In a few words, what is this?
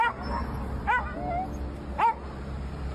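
dog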